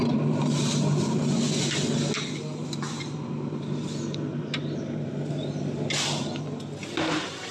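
A steady low hum with a few small clicks, then a single loud thump about six and a half seconds in as the door of the LG two-door refrigerator is shut; the hum drops away right after.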